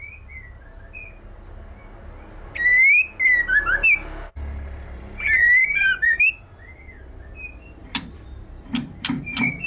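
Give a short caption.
White-rumped shama (murai batu) singing.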